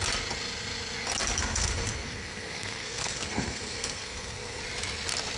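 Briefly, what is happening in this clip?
K'nex slider ball lift running.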